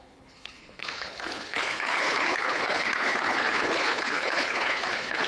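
Schoolchildren applauding together. The clapping starts about a second in, swells to a steady level, and begins to die away near the end.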